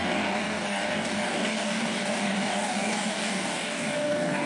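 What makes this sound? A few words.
motocross bikes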